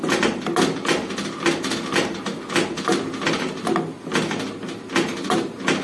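Silicone spatula stirring thick white sauce in an aluminium pot, scraping and knocking against the pot's sides and bottom in quick, irregular strokes.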